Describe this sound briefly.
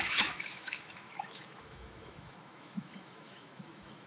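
Large mirror carp splashing in shallow lake water as it is released from a floating retention sling.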